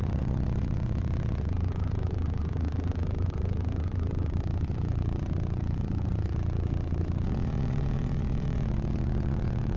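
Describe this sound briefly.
Very loud bass from six Sundown U15 15-inch subwoofers in a fourth-order box, heard inside the vehicle's cabin.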